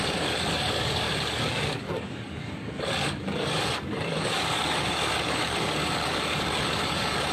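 Industrial sewing machine running steadily as its needle stitches a logo onto a cap guided by hand, stopping briefly a few times around two to four seconds in.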